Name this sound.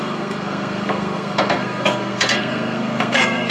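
saw blade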